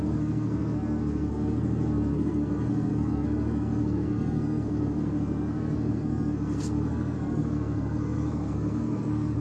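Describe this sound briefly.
Yamaha WaveRunner jetski engine running steadily under way, a constant low drone that hardly changes in pitch or level.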